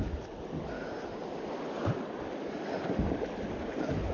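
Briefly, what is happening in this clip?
Creek water rushing through a shallow riffle around a kayak, growing steadily louder, with wind buffeting the microphone.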